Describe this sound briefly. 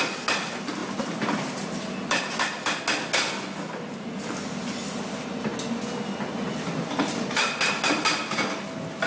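CMB CM 650 hydraulic breaker on an excavator boom hammering concrete in short bursts of rapid blows, several times over, with excavator engines running steadily underneath.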